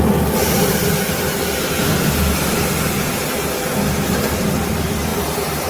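Wet minced meat sizzling as it is tipped into hot oil in a pressure cooker: a steady frying hiss that grows brighter about half a second in, with a faint steady hum underneath.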